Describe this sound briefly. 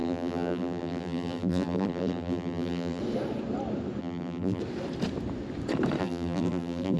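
Small boat on the water: a steady low rumble of water and hull noise.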